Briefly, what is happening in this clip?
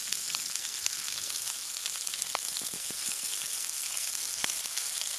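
Frog legs sizzling in fat on a hot griddle plate over a wood fire: a steady frying hiss with small pops and crackles.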